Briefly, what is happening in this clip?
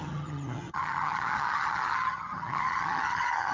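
A rally car's engine revving hard.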